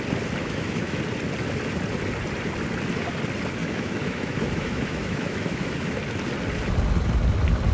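Small mountain stream splashing and trickling steadily over rocks. About six and a half seconds in, a low rumble of wind on the microphone joins it.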